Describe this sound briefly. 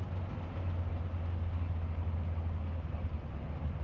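Lockheed P-38 Lightning's twin Allison V-1710 V12 engines running at idle: one engine runs alone.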